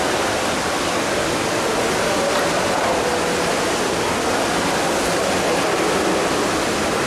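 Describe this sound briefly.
Steady rushing water noise, heard through an underwater camera in a swimming pool. It is an even hiss with no distinct events.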